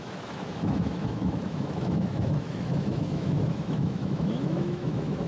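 Thunder from a big lightning strike: a low rumble that swells sharply about half a second in and keeps rolling, uneven and crackling.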